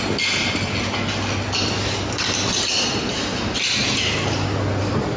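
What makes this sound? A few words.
mop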